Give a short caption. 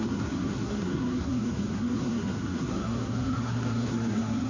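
Twin-turbo Corvette V8 idling steadily.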